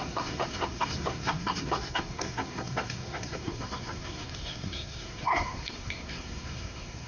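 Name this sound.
rooster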